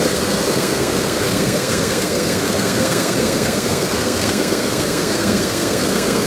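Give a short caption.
River water flowing over a waterfall: a loud, steady, unbroken rush of water.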